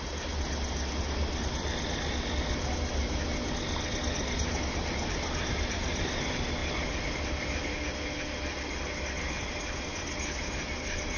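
Steady background noise: a low rumble under a high, fast-pulsing buzz, with no clear single event.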